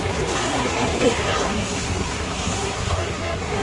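Indistinct chatter of people talking around the stalls, no clear words, over a steady low rumble.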